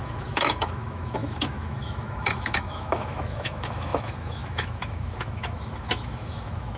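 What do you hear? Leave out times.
Scattered clicks and knocks of a wrench and hands working on a plastic air box in a car's engine bay.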